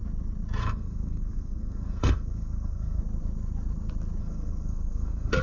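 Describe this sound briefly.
Hollow concrete blocks and stones being handled and set in place.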